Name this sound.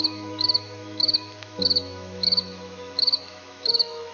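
insect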